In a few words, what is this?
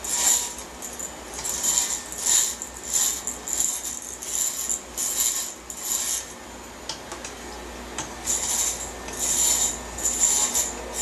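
hair clippers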